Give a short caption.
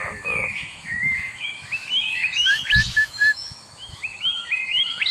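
Kaka parrot calling with a mix of whistles and chirps.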